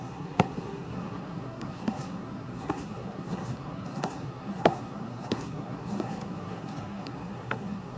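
Kitchen knife slicing through food and knocking on a plastic cutting board: about ten irregular knocks, the loudest about half a second in and just past four and a half seconds in.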